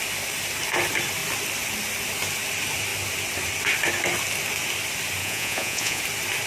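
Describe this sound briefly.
A spoon stirring the potato and onion stuffing in a pan of hot oil.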